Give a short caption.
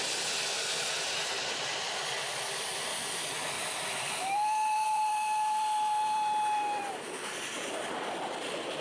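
Narrow-gauge steam locomotive U57.001 working past with a passenger train, its exhaust chuffing.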